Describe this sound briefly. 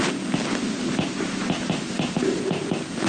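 Stylus tip tapping and clicking on a tablet screen while handwriting.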